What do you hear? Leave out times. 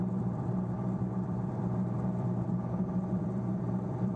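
Piper PA-46 Malibu's engine and propeller running steadily in cruise, heard from inside the cockpit: a loud, even drone with a strong low hum that holds one pitch throughout.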